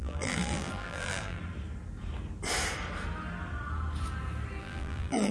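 A person breathing hard, with several heavy, hissing exhales over a steady low hum, and a louder burst near the end.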